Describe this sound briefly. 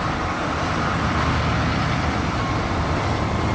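Komatsu crawler bulldozer's diesel engine running steadily under load as it pushes a pile of dirt.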